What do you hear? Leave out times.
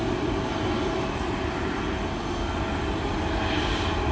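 Steady jet aircraft noise at an airport: a constant rumble with steady whining tones on top.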